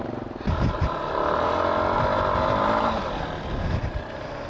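Small off-road engine running under throttle over rough grassy ground, with a couple of low bumps about a second in. The engine note holds steady, then falls away after about three seconds into a rumble of wind and ground noise.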